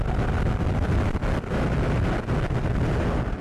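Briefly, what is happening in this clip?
Wind buffeting the microphone of a Suzuki scooter riding at about 85 km/h on a highway. It is a loud, steady rush that keeps fluttering, with vehicle noise mixed in.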